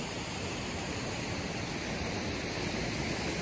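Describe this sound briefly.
Waterfall cascading over rocks into a pool.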